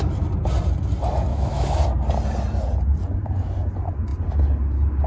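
Steady low rumble with patches of rubbing and scraping noise and a few light clicks, typical of a handheld phone being moved about inside an equipment cabinet.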